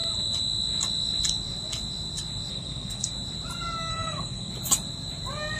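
A cat meowing: a short meow about four seconds in, then a longer drawn-out meow starting near the end. A few sharp clicks, the loudest about five seconds in, and a steady high-pitched whine run underneath.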